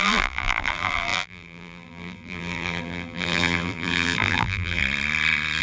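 Dirt bike engine revving hard, heard close up from the bike itself. After a cut about a second in, a dirt bike is heard from beside the track, quieter, its engine pitch rising and falling through the gears as it rides past.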